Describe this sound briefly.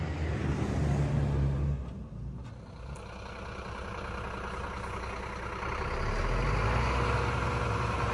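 Mercedes-Benz Zetros 4x4 truck's six-cylinder diesel engine pulling steadily under load as the truck climbs a steep test-track slope.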